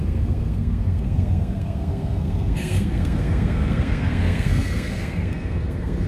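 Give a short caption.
Steady engine and road rumble inside a moving van's cabin on a highway.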